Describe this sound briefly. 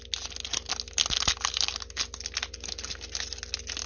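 Foil trading-card pack wrapper being torn open by hand and crinkling in bursts of crackle, with short pauses between.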